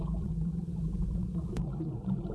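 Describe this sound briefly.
Muffled underwater sound of swimming-pool water heard through a submerged camera: a continuous low rumble with gurgling, almost all of it deep in pitch.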